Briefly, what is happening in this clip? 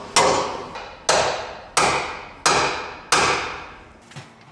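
Eight hammer blows on steel at a steering hydraulic cylinder's mount on a wheel loader, each with a short metallic ring.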